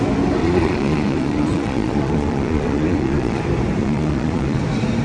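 A steady engine running, with voices faintly in the background.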